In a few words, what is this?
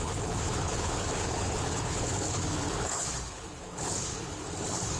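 truck engine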